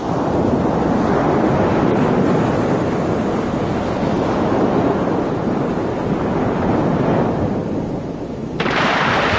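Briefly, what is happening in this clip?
Wind and sea ambience.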